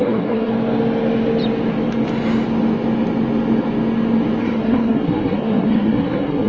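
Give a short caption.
A steady electrical hum and hiss.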